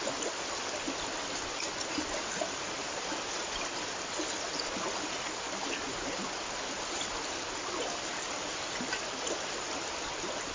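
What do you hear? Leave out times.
Steady rain falling, an even hiss with many small, separate drop hits scattered through it.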